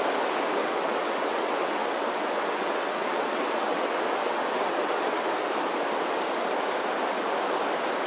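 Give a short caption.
Fast river current rushing and splashing over rocks in a whitewater riffle: a steady, even rush of water with no change throughout.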